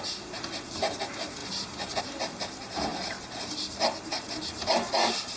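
Pencil drawing on paper: faint, short strokes, with a few louder, quicker strokes in the last couple of seconds.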